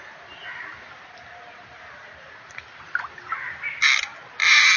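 A hooked catla thrashing at the pond surface: two short, loud splashes about four and four and a half seconds in. Crows caw in the background.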